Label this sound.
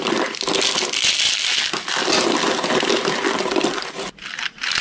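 soap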